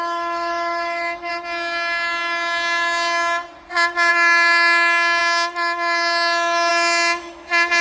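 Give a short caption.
Indian Railways Janshatabdi express train's electric locomotive horn, sounding long steady blasts broken by many short gaps as the train approaches on a curve.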